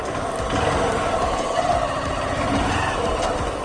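Honda CB Shine 125's single-cylinder engine running steadily at low speed as the motorcycle rolls slowly along a path, a rapid mechanical pulsing.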